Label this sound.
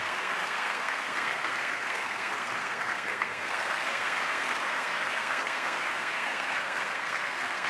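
applause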